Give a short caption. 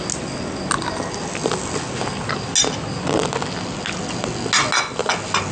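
A metal spoon clinking and scraping against a cut-glass dish while rice is scooped from it: a dozen or so light, irregular clinks.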